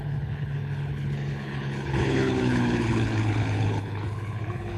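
Cessna 206H's six-cylinder piston engine and propeller in a low pass: a steady drone that grows louder about two seconds in, then drops in pitch as the plane goes by.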